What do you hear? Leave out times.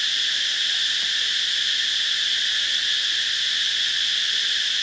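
Dense insect chorus, a steady high-pitched drone that holds the same pitch and level without a break.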